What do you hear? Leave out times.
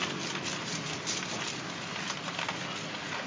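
Hand-cranked manual coffee grinder grinding beans, a steady gritty crunching.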